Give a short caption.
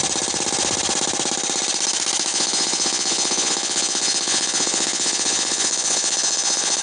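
Corded electric demolition hammer breaking rock with rapid, continuous blows.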